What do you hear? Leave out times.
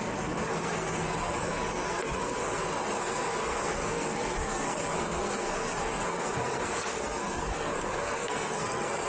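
Steady humming hiss in the kitchen.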